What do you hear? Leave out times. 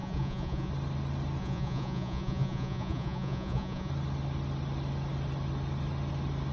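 Robinson R44 Raven II helicopter in cruise, heard from inside the cabin. Its six-cylinder Lycoming piston engine and rotors make a loud, unbroken drone with a strong steady low hum.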